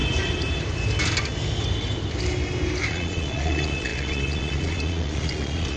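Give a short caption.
Train receding into the distance after passing: a steady low rumble.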